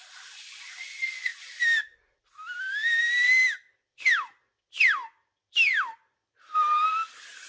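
Beatbox laser whistle made with the lips pulled into the mouth and air forced through a tiny gap between the tongue and the top lip. It starts as a long breathy rush of air with the whistle just catching, then comes a rising whistle, then three quick downward-sweeping laser zaps about a second apart, and finally a short steady whistle.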